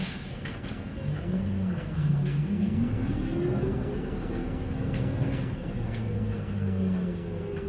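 Inside an Isuzu Erga 2DG-LV290N2 city bus pulling away, with its four-cylinder turbo diesel under load. A short hiss of air comes right at the start. Then a whine rises over about three seconds and slowly eases off again.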